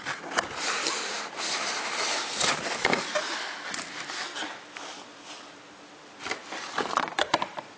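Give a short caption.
Cardboard graphics-card box and its plastic wrapping being handled and opened: irregular rustling, rubbing and scraping, with scattered sharp taps and knocks.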